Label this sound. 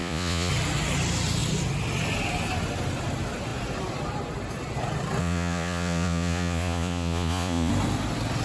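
vehicle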